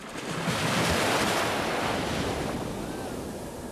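Ocean surf: a wave rushes in, swelling to its loudest about a second in and then slowly washing away.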